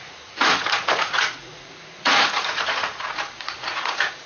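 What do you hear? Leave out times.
Three loud bursts of dry, crackling scraping, each starting sharply.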